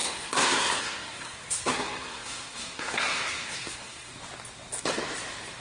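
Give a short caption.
Tennis ball being struck by rackets and bouncing on a hard court in a large indoor hall.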